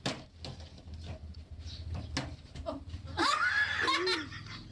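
A couple of sharp knocks, then loud laughter from about three and a half seconds in, its pitch gliding up and down.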